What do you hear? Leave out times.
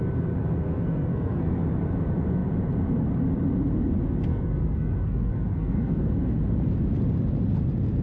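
Boeing 737-900ER's CFM56-7B jet engines running at taxi power, heard inside the cabin as a steady low rumble.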